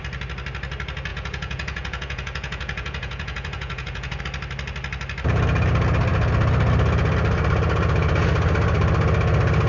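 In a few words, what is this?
pump engine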